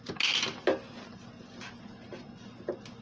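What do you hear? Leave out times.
Things being handled and moved about: a few light knocks and clicks.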